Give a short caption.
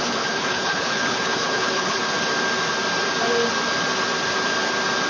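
Steady hiss with a thin, steady high-pitched whine running through it.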